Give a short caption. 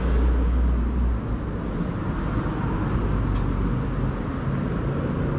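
Road traffic on a city street: a steady rumble of cars.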